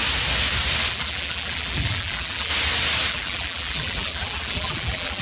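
Dancing-fountain water jets shooting up and falling back, a steady dense rushing hiss of spray and splashing water, with two brief low rumbles about two and five seconds in.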